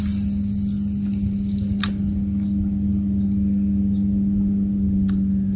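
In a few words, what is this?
hum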